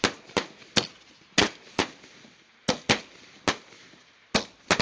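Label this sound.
fireworks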